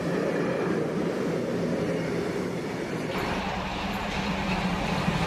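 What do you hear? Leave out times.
Steam-hauled passenger train running steadily, heard from an open carriage window behind a Bavarian S 3/6 steam locomotive.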